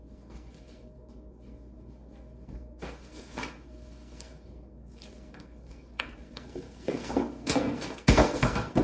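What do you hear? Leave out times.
Someone moving about and handling things.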